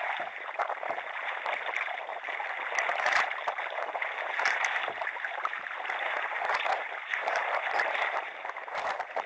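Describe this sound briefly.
Choppy water splashing and slapping against a sea kayak's hull as it is paddled: a continuous, uneven wash of water with frequent louder splashes.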